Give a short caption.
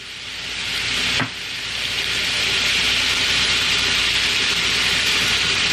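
Ground meat and vegetables sizzling in the metal inner pot of an electric pressure cooker on its sauté setting.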